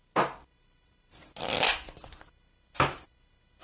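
Crystal Visions tarot deck being shuffled by hand: about four short rustling bursts of cards sliding against each other, the strongest just before two seconds and about three seconds in.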